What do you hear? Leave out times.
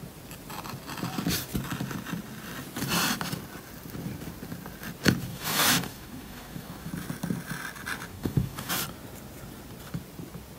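Woodcarving gouge cutting into a limewood board.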